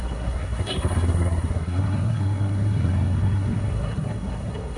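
A motor vehicle's engine running close by, getting louder about a second in and easing off near the end, with one sharp click about a second in.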